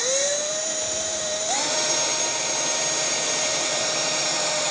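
Cordless drill running with a wood drill bit, drilling a handle hole through a kitchen unit door. Its motor whines at a steady pitch after spinning up, and about a second and a half in the sound turns louder and rougher.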